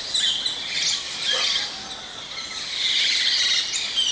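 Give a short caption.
Several wild birds calling over one another: quick chirps and trills.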